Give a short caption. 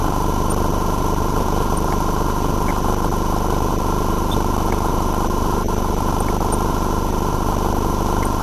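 Steady, unchanging machine hum with several constant high-pitched whines, from the sewer CCTV inspection equipment running while the camera crawls through the pipe.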